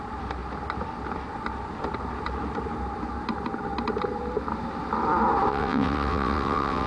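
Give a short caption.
Airflow rushing past a hang glider in flight. A thin steady tone runs underneath, with scattered sharp ticks.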